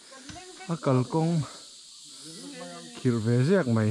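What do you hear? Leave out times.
A voice speaking two short phrases over a steady, faint, high-pitched insect drone.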